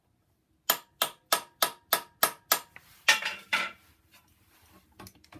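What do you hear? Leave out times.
Hand ratchet wrench clicking as it is worked on a Torx T27 flange bolt.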